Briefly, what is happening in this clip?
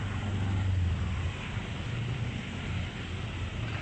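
Steady rush of floodwater pouring into a partly clogged roadside culvert as trash is raked from its mouth, with a low, uneven rumble of wind on the microphone.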